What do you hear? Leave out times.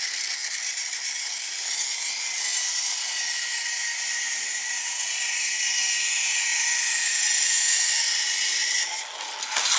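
Battery-powered TOMY plastic toy Thomas engine running on plastic track: a steady high whir of its small electric motor and gears.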